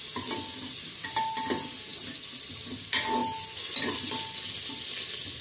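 Raw papaya pieces sizzling as they fry in oil in a pressure cooker, while a metal spatula stirs them. The spatula knocks against the pot several times with short ringing clinks, the loudest about two and a half seconds in.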